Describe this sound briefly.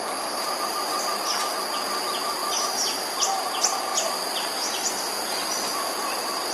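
Steady high-pitched drone of insects.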